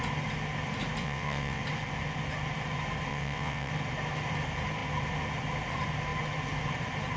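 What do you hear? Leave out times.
Steady low hum and hiss of a live recording's background in a pause in Quran recitation.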